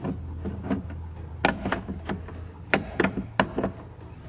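Plastic trim tool and window glass clicking and knocking against the rear door's window clip and door frame as the clip is pushed down to release the glass. About five sharp clicks, starting a little over one and a half seconds in, over a faint low hum.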